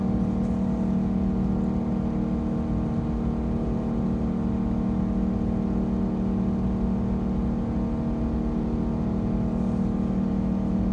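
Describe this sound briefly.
Cabin drone of an Airbus A380's Engine Alliance GP7200 turbofan engines running at steady thrust, heard from a window seat inside the cabin: a steady mix of humming tones over a deep rumble.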